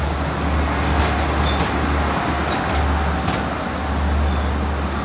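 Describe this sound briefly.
Heavy vehicle engine running with a steady low rumble under a broad rushing noise.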